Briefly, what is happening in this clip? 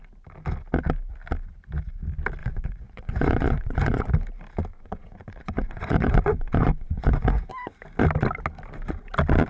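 Muffled, irregular sloshing and knocking of water against a GoPro camera's waterproof housing held under the ice, with sharp thumps scattered through.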